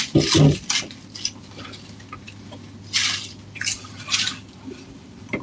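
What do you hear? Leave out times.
A front door being forced by intruders: irregular heavy bangs and thuds against the door, with lighter clicks and rattles of the handle and lock in between.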